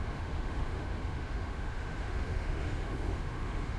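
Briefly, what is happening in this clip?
Hankyu 8000 series electric train running on the line.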